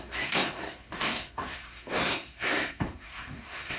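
A run of short rustles and scrapes, about eight in four seconds, the loudest a little past two seconds in, from a sheet of cardboard being handled.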